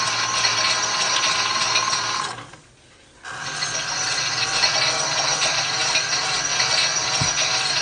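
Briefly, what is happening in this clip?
Miele W1 front-loading washing machine running a wash, its drum motor whining as it turns the drum, with three short pauses.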